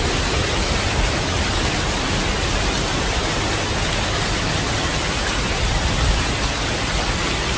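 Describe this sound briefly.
Tall waterfall plunging into its plunge pool: a steady, unbroken rush of falling water.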